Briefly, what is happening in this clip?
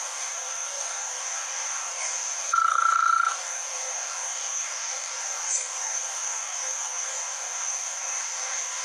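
A steady, high-pitched drone of insects runs throughout.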